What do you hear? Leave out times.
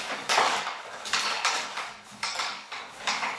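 Pucks being shot across a homemade wooden pucket board, clacking against its wooden walls and against each other in a quick, irregular string of sharp knocks that starts after a brief pause.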